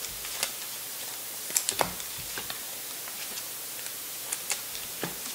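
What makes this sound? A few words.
trading cards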